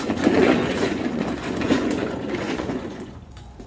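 Wheeled office chair pushed away, its casters rolling across the floor for about three seconds, starting suddenly and fading out near the end.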